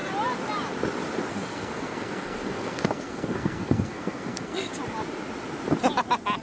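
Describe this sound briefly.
Shallow river water rushing steadily over a line of stones.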